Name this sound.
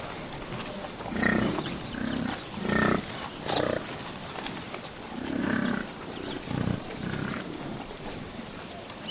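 buffalo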